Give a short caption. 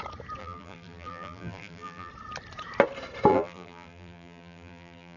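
A ladle stirring and lifting thick mutton curry in a large cooking pot.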